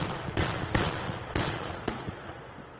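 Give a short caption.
Daytime aerial fireworks shells bursting overhead in sharp bangs.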